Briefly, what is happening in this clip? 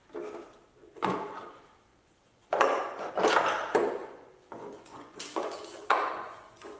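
Metal turbo piping and hand tools on a Toyota 2JZ twin-turbo engine clinking and clanking as the parts are worked loose: irregular sharp knocks, some ringing briefly.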